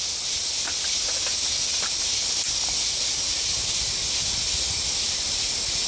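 Steady high-pitched hiss of insects droning in the trees, with a few faint clicks.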